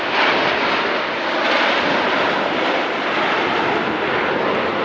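Jet engines of four F-16 Fighting Falcons flying past in tight diamond formation: a loud, steady rushing jet noise.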